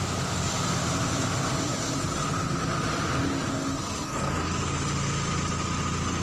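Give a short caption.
Tata 2518 tipper truck's diesel engine running steadily, heard from inside the cab, with a steady high whine over it while the tipper body is raised to unload.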